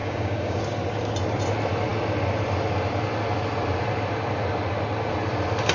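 A steady low hum, with a spoon scooping cooked white rice in a metal pot and one sharp clink of the spoon against the pot near the end.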